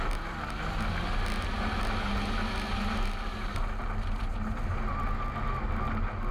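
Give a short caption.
Ford Fiesta R5 rally car's turbocharged 1.6-litre four-cylinder engine driven hard, its pitch repeatedly rising as it accelerates through the gears and dropping back for corners, heard from outside the car.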